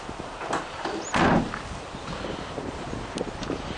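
A Vauxhall Vivaro van's load door slammed shut once, a single loud bang about one and a half seconds in.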